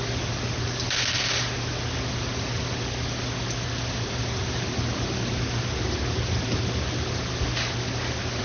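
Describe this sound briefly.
Steady hiss and low hum, with a few sharp plastic clicks scattered through and a brief rustle later on, as of Lego bricks being handled and snapped together.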